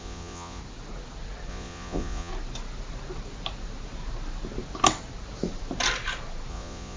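A DDR4 laptop RAM stick (SO-DIMM) being pressed into its slot on a mini PC's board, with small plastic clicks and handling noise, a sharp click about five seconds in as the module snaps into its latches, and a softer clatter about a second later.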